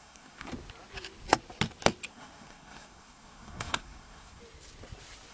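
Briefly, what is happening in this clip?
Camera handling noise as the camera is set up.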